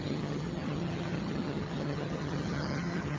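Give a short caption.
Steady low rumble of distant city traffic, an even hum with no distinct events.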